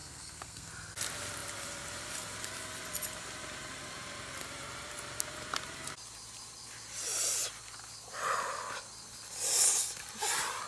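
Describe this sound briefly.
Insects chirping steadily in a high, fast pulsing rhythm, with scattered faint rustles and knocks.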